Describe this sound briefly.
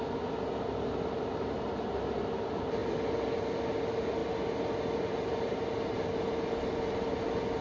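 Small airbrush compressor running with a steady hum.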